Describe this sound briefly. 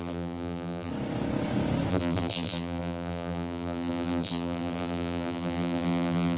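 A metal spatula strikes a large iron tawa a few times.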